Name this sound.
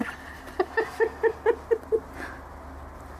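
animal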